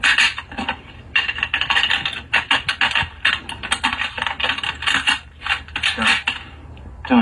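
Rapid, irregular clicking and clacking, dense through most of the stretch and easing off near the end, played from a film soundtrack through a TV's speaker.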